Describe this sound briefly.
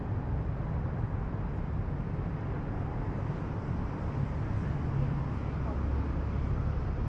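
City street ambience beside a road: steady traffic noise from passing vehicles, with people's voices in the background.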